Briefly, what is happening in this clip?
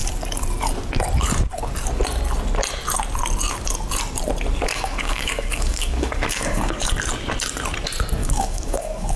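A person biting into and chewing sesame-crusted brown cake, with many small sharp crunches coming irregularly throughout.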